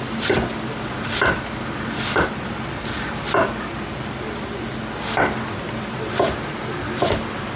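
Knife chopping red onion on a wooden cutting board: seven separate knocks of the blade on the board, roughly one a second and unevenly spaced.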